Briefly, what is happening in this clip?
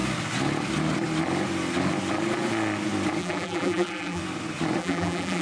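1981 Toyota Corolla engine running with its starter motor stuck engaged, the starter grinding louder than the motor. Steady throughout.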